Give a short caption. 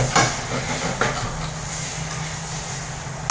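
Kitchenware clattering: a couple of single knocks.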